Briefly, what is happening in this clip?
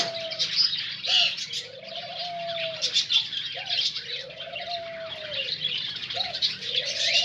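Many caged small birds, budgerigars among them, chirping and chattering continuously.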